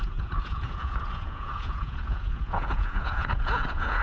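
Small outrigger fishing boat under way, its engine running steadily with wind and water noise, and a few sharp knocks near the end.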